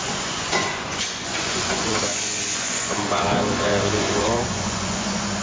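Steady hissing background noise, with a voice talking briefly near the middle and a low steady hum setting in at about the same time.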